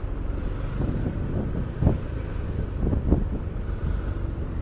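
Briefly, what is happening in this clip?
Yamaha NMAX 155 scooter with a modified exhaust riding slowly in traffic, its engine note rising and falling a few times over a low wind rumble.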